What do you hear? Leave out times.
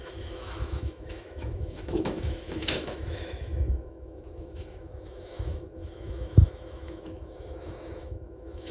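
Pages of a spiral-bound coloring book being handled and turned: on-and-off paper rustling and rubbing with scattered soft knocks, over a faint steady hum.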